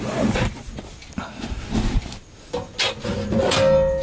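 Handling noises: rubbing and light knocks, then a sharp knock near the end followed by a ringing tone that fades over about a second and a half.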